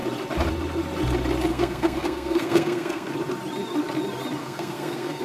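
FlashForge Creator Pro 3D printer printing: its stepper motors buzz in short, shifting tones as the extruder head shuttles back and forth, over a steady mechanical hum. The low motor tones stop about two seconds in, leaving the hum and light clicking.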